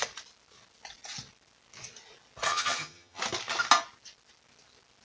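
A stack of basketball trading cards being handled and flipped through, with rustling, sliding and small clicks as the cards rub and tap together. The sound comes in short bursts, longest about two and a half to four seconds in.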